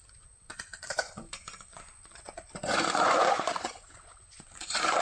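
Hoes and shovels scraping and chopping into wet dirt and gravel: scattered clicks, with two louder scraping bursts, one about three seconds in and a shorter one near the end.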